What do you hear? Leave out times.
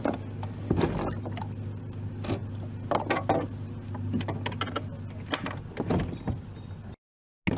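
Steady low hum of a kayak's Minn Kota electric trolling motor running.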